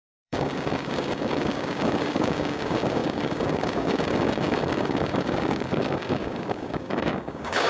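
Road and engine noise from a moving vehicle, heard through a dashcam microphone, starting abruptly after silence. About seven and a half seconds in comes a louder harsh noise lasting under a second, then two sharp clicks near the end.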